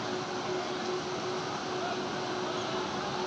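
Indian Railways electric locomotive rolling slowly into the platform: a steady running rumble with a constant hum.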